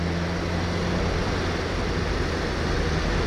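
BMW S1000RR's inline-four engine running steadily at a low cruising speed, under a constant rush of wind and road noise.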